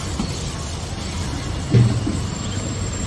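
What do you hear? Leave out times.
High-pressure car-wash washer spraying water: a steady hiss.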